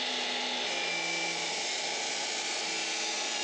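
Abrasive chop saw cutting through 1¼-inch square steel tubing: the motor at full speed and the cut-off disc grinding steadily through the metal.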